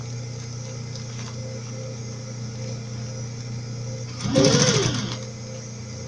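Domestic sewing machine stitching in one short burst about four and a half seconds in, its motor speeding up and then slowing down as it topstitches bias binding onto a clear vinyl pouch. Before that, only a steady low hum.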